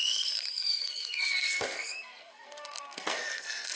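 Aerial fireworks: long, slowly falling whistles over a dense crackle, with two sharp bangs about two and three seconds in, the second the louder.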